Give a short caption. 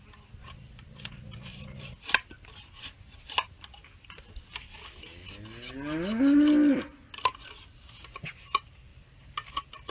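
A machete chopping and shaving a wooden stick to shape it into a sledgehammer handle.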